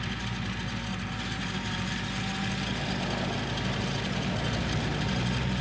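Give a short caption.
Self-propelled forage harvester running at work, chopping standing silage corn and blowing it into a truck running alongside.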